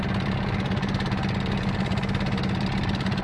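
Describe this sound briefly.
A motorboat's engine running steadily under way, an even low drone with a fast regular pulse.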